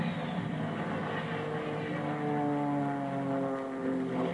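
Aerobatic biplane's 350-plus horsepower piston engine and propeller flying low past at racing speed, its pitch falling steadily as it goes by, over a steady rushing roar.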